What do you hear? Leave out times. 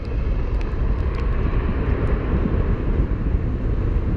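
Car driving at road speed: a steady, loud low rumble of wind buffeting the camera microphone and tyre noise.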